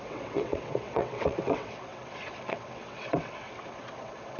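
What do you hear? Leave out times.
Hands handling a rigid cardboard box as its lid is worked off: irregular taps, knocks and scrapes of cardboard, with soft rustling between.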